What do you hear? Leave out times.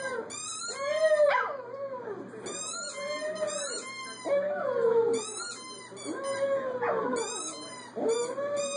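Small dog howling.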